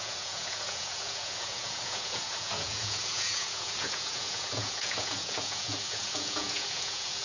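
Yoyo dough rings deep-frying in a pan of hot oil, a steady sizzle with small crackles. A sharp click comes about four and a half seconds in.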